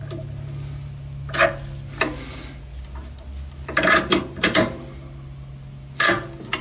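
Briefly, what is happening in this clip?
A chuck key turning in a metal lathe chuck, giving a dozen or so separate metal clicks and ticks at uneven intervals as the jaws are tightened on an acrylic pen blank. A faint steady hum runs underneath.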